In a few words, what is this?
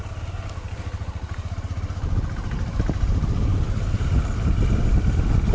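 motorcycle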